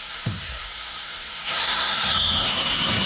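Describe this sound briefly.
Corded electric drill with a long auger bit boring up into the wooden floor framing.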